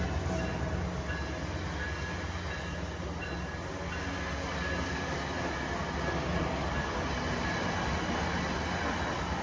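Virginia Railway Express bilevel passenger cars rolling past along the platform: a steady low rumble of wheels on rail, with faint thin high tones of wheel squeal at times.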